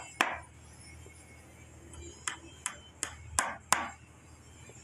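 Steel-headed hammer striking a nail into a wooden chair-frame joint. Three quick blows, a pause of about two seconds, then five more blows.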